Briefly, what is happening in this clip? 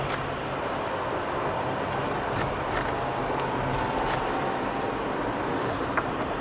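Car engine idling with a steady hum while the car waits in traffic.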